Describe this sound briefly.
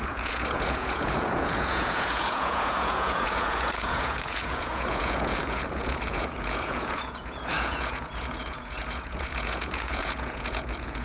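Wind buffeting the microphone of a handlebar-mounted camera on a moving road bike, with frequent clicks and rattles from the road surface.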